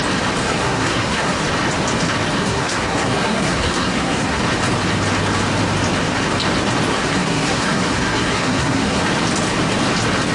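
Irregular soft ticks of a woodpecker pecking at a birch-log suet feeder, over a steady outdoor hiss.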